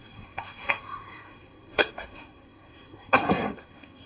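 Plates and cutlery clattering as they are set down on a table: a sharp clink about two seconds in, then two louder bursts of clatter near the end.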